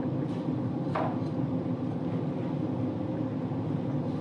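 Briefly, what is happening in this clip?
Kitchen utensil taps.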